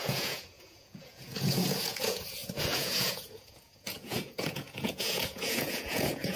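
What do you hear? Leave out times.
Scissors slitting the clear packing tape along the seam of a cardboard box: repeated scraping, crackling strokes of the blade through tape and cardboard, with a few sharp snips.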